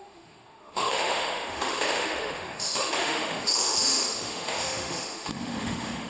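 Squash rally on a wooden court: shoes squeal sharply on the floor several times as the players move, with a sharp ball strike about five and a half seconds in. Underneath is a loud, steady rush of noise that starts suddenly about a second in.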